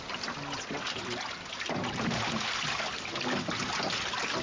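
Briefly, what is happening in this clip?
Water splashing and sloshing as a musky is handled in the boat's holding tank, with scattered sharp knocks.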